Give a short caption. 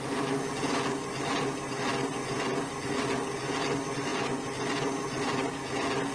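Electric stand mixer running steadily, its wire whisk beating cake batter in a stainless steel bowl.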